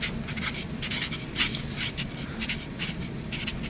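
Felt-tip marker writing on paper: a quick run of short, scratchy strokes as letters are written out.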